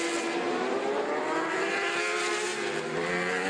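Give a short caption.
Several World Superbike racing motorcycles passing at speed, their engines overlapping as they rev up and down through the gears in repeated rising and falling pitch sweeps.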